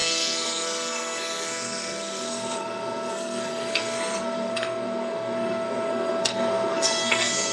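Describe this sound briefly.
Grizzly benchtop thickness planer running with a steady whine and the rasp of its cutter head planing purpleheart strips.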